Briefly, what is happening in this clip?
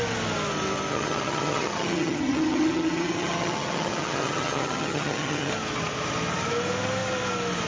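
Harley-Davidson V-twin motorcycle running on a stationary roller stand, with a whine that falls, climbs slowly again.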